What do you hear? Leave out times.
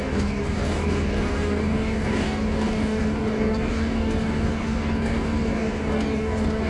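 Volvo B7TL double-decker bus under way, heard from inside the cabin: its seven-litre six-cylinder diesel and driveline run with a heavy rumble and a loud hoover-like whine.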